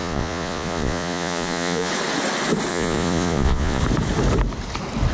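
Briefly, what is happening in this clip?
River rapids rushing and splashing around a kayak's bow as it runs down white water, with wind buffeting the microphone.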